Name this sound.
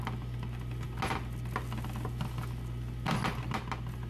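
frying pan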